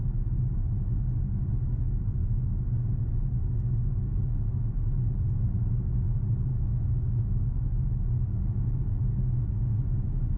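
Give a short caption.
Steady low drone inside the cabin of a BMW X6 M Competition cruising at constant speed: its 4.4-litre twin-turbo V8 running evenly under light load with road noise, no revving.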